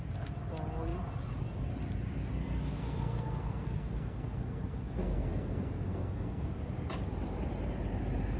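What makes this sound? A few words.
vehicle engine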